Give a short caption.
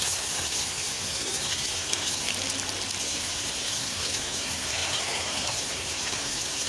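Steady rain falling through leafy trees: an even hiss with many small drop ticks.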